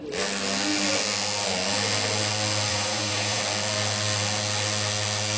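Andu pneumatic engraver's handpiece hammering a graver into a metal engine cover as the design is cut: a steady, loud buzz that starts abruptly just after the beginning.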